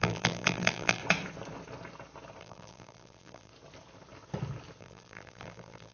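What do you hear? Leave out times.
Kitchen sounds at a pot of boiled meat on the stove as blended peanut paste is spooned in.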